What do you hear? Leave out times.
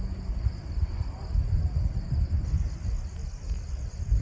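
Crickets chirping in a steady, continuous night chorus, with a low rumble underneath.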